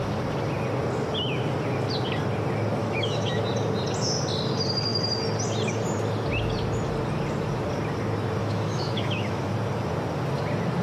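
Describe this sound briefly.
Birds chirping and singing, many short quick calls scattered throughout, over a steady background hiss.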